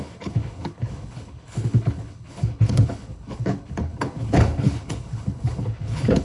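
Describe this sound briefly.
Yellow plastic-sheathed electrical cable being pulled hand over hand through a hole cut in a plywood cabinet back: irregular rubbing and scraping, with a few sharper knocks.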